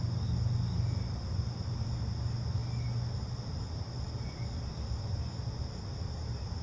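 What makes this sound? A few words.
insects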